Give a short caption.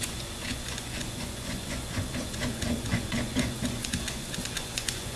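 Light clicks and scraping of a hand clamp being tightened onto a rifle's freshly epoxied Picatinny rail and of pliers on the receiver.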